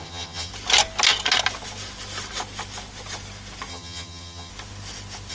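Plastic clicks and clatter from a CD player's tray loading mechanism being handled and turned over: a few light clicks, then three sharp clicks about half a second in, then only a low steady hum.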